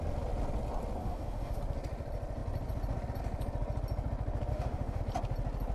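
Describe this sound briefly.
Yamaha R15 V4's single-cylinder engine running at low revs, a steady even pulsing beat with no revving.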